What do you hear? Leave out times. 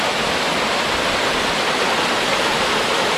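Shallow river rushing over rock rapids: a steady, even roar of white water.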